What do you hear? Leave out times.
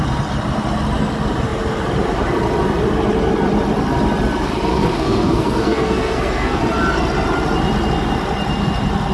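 Fendt 724 Vario tractor's six-cylinder diesel engine working steadily under load, pulling a Kverneland five-furrow reversible plough through the soil.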